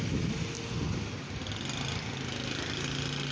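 Street traffic with a vehicle engine running close by: a steady low hum that grows clearer and more even in the second half.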